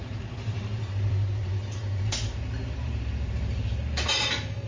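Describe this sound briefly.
A wet hand beating thick maida bonda batter in a bowl, with a few short wet slaps.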